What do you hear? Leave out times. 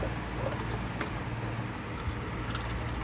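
A puppy crunching and licking ice cubes in a stainless steel bowl, heard as faint scattered clicks over a steady low hum.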